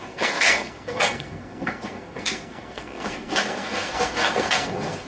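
Pages of a coloring book being turned by hand: several short papery swishes about a second apart.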